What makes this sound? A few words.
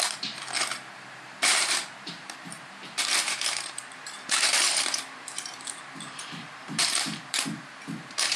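Lego bricks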